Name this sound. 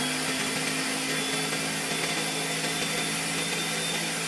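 blender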